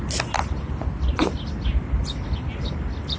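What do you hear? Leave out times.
Outdoor ambience with a low steady rumble, scattered sharp clicks, and many faint, very short high chirps from small birds.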